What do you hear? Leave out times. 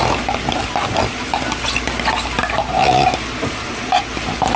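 Chicken, diced tomatoes and vegetables sizzling in a skillet, with a spoon repeatedly clicking and scraping as condensed cream of mushroom soup is spooned onto them.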